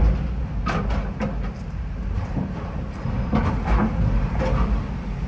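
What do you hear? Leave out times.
Car driving slowly up a ferry's loading ramp onto the car deck, heard from inside the cabin: a steady low road rumble with scattered knocks and clatters.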